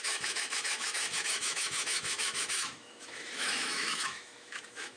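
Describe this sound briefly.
Hand-sanding a homemade steel knife blade with medium-grit sandpaper: rapid back-and-forth rubbing strokes.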